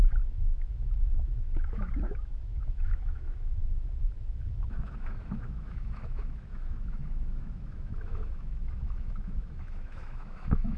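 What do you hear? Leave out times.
Muffled sea water sloshing around an underwater camera beside a rowing boat's hull.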